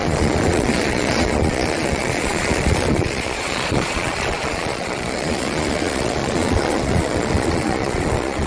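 Small waves washing and foaming around the shallows at the water's edge, with wind rumbling on the microphone. A few short bumps stand out between about one and four seconds in.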